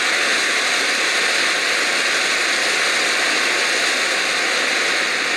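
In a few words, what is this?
hand flare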